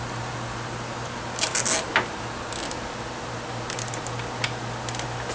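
Small sharp clicks and scrapes of hands tying back cables inside a PC case: a quick run of clicks about one and a half seconds in, the loudest moment, then a few softer groups of clicks. A low steady hum runs underneath.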